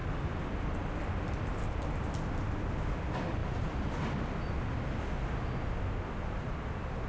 Ambient de ciutat Nocturn Rumble
Nocturn, ciutat, Rumble, Ambience, de